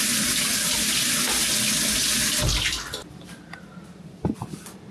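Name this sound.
water tap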